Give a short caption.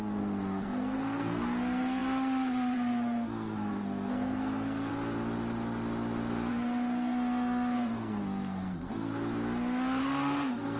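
Motorcycle engine idling steadily.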